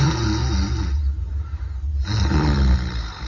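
A man snoring loudly in deep sleep: two long, rough snores, the second starting after a short pause about two seconds in.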